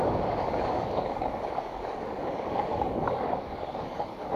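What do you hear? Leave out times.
Snowboard sliding and carving over groomed snow, with wind rushing over the microphone.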